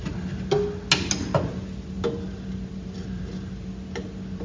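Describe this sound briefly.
Replacement exhaust pipe with a flex section being maneuvered into place under a car: scattered light metallic clinks, knocks and scrapes as the pipe bumps against the underbody and brackets, over a steady low hum.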